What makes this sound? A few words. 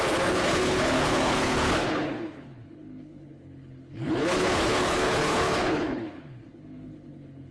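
car engine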